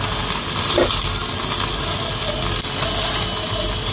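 Marinated kebab skewers sizzling in a wire grill basket over an open flame, nearly cooked, with a couple of faint crackles.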